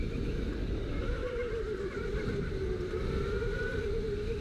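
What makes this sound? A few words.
go-kart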